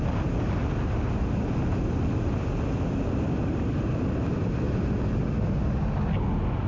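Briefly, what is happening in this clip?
BMW E30's M20 straight-six engine running at speed on track, with steady wind rushing over the hood-mounted camera.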